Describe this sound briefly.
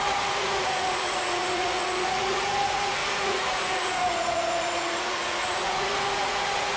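Plunge router running at speed as it is pushed across a planing sled.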